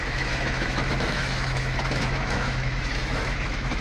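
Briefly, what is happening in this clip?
Heavy logging truck's engine running steadily at low revs as the loaded truck crawls forward, with a few sharp metallic clanks.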